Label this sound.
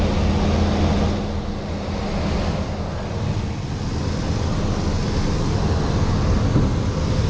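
airplane engine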